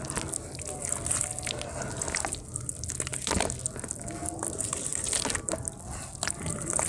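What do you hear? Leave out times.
Hands squeezing and kneading lumps of dry mud dirt in a tub of muddy water: wet squelching and sloshing, with irregular short splashes and crackles as the lumps crumble.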